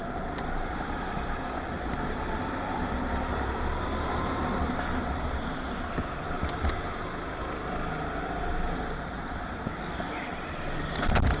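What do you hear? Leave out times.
Go-kart motor heard from a camera mounted on the kart, driven hard in a race, its pitch rising and falling with the throttle.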